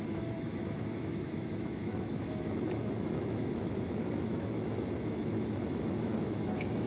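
Boeing 737-800's CFM56 jet engines and airframe rumble heard from inside the cabin as the aircraft moves on the ground. A loud, steady low roar grows a little louder about two and a half seconds in, with a few faint rattles.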